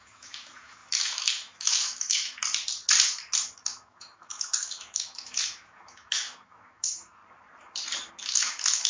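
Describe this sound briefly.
Baby macaques chewing and smacking on dried fruit.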